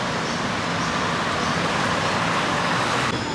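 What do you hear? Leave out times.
Road traffic noise from cars driving along a city street, a steady wash of tyre and engine noise.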